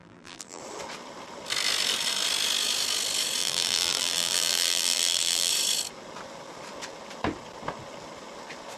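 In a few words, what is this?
wood lathe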